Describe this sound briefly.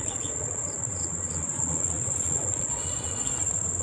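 Insects trilling in one continuous high-pitched buzz.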